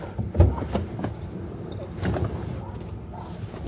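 Handling noise from a camera being moved about: rubbing and a few scattered knocks, the strongest a low thump about half a second in, over a steady low rumble.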